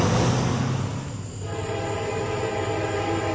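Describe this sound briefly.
Diesel locomotive horn on an approaching Norfolk Southern freight train.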